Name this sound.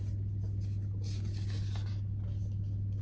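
booklet pages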